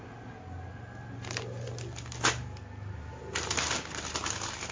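Thin clear plastic jewellery packets crinkling as they are handled and lifted away: a few short rustles, then a louder crinkling burst about three and a half seconds in.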